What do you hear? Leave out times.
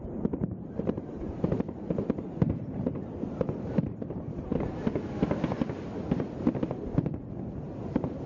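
Fireworks display.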